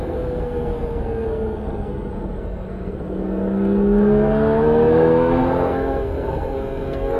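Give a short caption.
Porsche 981 Cayman S's 3.4-litre flat-six running through a Soul Performance exhaust under way.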